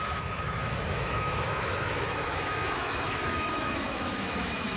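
Twin-engine jet airliner on final approach passing low overhead, its engines running with a loud rushing noise and a steady high whine. The noise turns sharper and brighter as the plane comes closer.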